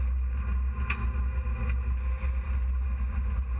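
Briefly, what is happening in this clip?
Hobby stock race truck's engine heard from inside its cab, running steadily under a heavy low rumble, its pitch wavering only slightly. A few light clicks sound over it.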